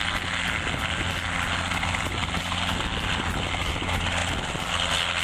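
Small Robinson piston-engined helicopter hovering low: steady rotor and engine noise.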